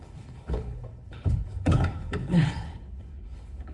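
Steering knuckle with its brake caliper being worked onto the bottom of a new front strut: a few short metal knocks and scrapes, the two loudest about two seconds in and again half a second later.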